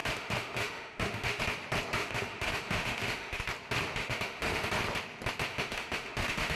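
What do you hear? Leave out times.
Firecrackers going off in a rapid, unbroken run of sharp bangs.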